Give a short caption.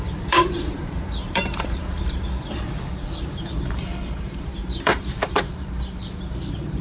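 A spoon knocking and scraping against a disposable aluminium foil pan while spreading tomato sauce over lasagna noodles.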